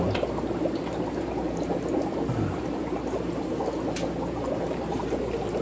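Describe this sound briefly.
Steady splashing of water pouring into an aquarium and churning the surface, with a few light taps.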